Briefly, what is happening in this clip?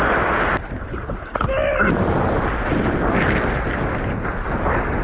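Loud, steady roar of rushing seawater and wind buffeting an action camera's microphone while surfing.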